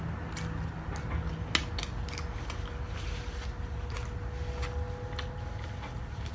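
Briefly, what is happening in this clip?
Close-up mouth sounds of chewing a mouthful of fettuccine alfredo: scattered soft wet clicks and lip smacks.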